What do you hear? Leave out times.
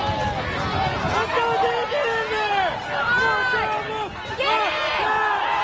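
Football crowd and sideline players shouting and cheering during a play, many voices overlapping.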